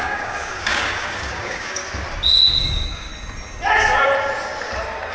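Wheelchair basketball in a large hall: a basketball bouncing on the court and players calling out. About halfway through, a referee's whistle blows once, steadily for about a second, stopping play.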